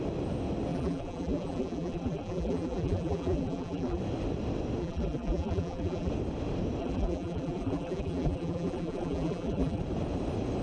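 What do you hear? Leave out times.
Steady noise of a vehicle on the move, a constant mix of road and wind noise that holds an even level with no breaks.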